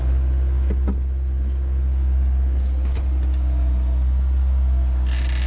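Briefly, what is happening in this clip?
John Deere 4840 tractor's diesel engine starting.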